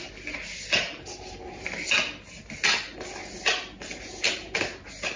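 A deck of tarot cards being shuffled by hand: a series of soft, short swishes of cards sliding against each other, coming quicker near the end.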